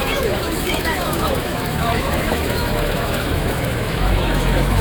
Place des Augustins, Aix-en-Provence - weekend ambience
weekend ambience at Place des Augustins, mild temperture, many people are on the street, short walk around the place
(PCM D50, OKM2)